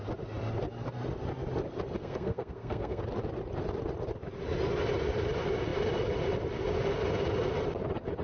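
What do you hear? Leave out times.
Wind rushing over the microphone of a motorcycle riding at speed, over the steady drone of its engine and tyres.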